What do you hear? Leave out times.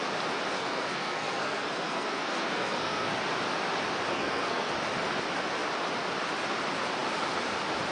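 Rough storm surf breaking, a continuous even rush of water at a steady level.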